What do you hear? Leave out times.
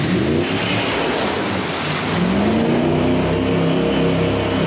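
Jet boat engine changing revs.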